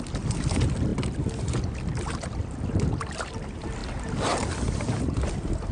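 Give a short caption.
Wind buffeting the microphone, with choppy water splashing and slapping against a kayak's hull.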